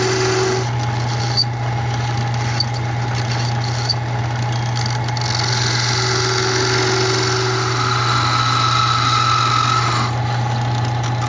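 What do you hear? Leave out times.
Craftsman wood lathe's motor running steadily as a parting tool cuts grooves into spinning maple.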